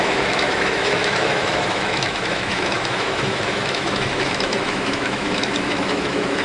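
Narrow-gauge model trains running on layout track: a steady rolling rumble with light, irregular clicks of wheels over the rails as a passenger coach passes close by.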